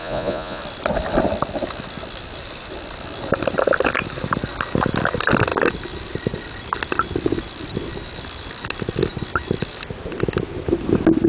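Water sounds heard through a camera's waterproof case held underwater: muffled sloshing with irregular knocks and clicks of handling against the case, a couple of louder bumps near the end, and a faint steady high tone.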